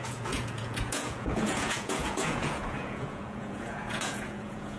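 Scuffle: irregular knocks, clatters and rustling over a steady low hum.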